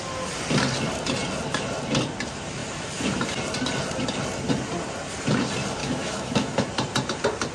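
Metal utensils clattering and scraping against a pan over food sizzling, with sharp knocks throughout and a quick run of clacks near the end.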